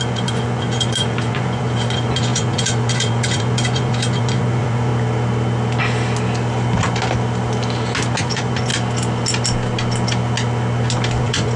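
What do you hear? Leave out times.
Small metal coax connectors and a compact metal diplexer clicking and clinking as they are handled and screwed together, in scattered light taps over a steady low hum.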